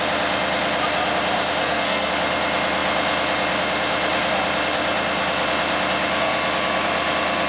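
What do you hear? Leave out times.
Fire department aerial ladder truck's engine running steadily, powering the ladder, with a constant hum and a faint steady whine.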